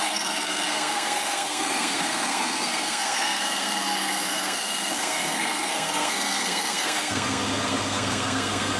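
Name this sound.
bandsaw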